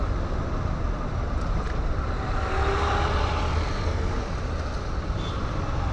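Yamaha Lander 250 single-cylinder motorcycle riding in city traffic: the engine running under heavy, steady wind rush on a helmet-mounted camera microphone.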